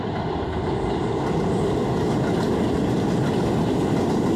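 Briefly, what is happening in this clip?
R62-series subway train running along an elevated steel structure, its wheels rumbling and clattering on the rails.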